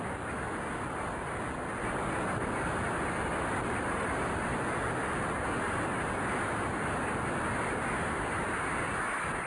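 Audience applauding steadily, a dense, even clapping.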